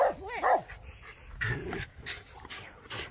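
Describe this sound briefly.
A dog barking.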